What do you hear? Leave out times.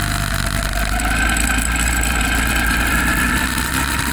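Go-kart running at speed, heard from the driver's seat: its motor pitch repeatedly rises and falls as it accelerates out of and slows into corners.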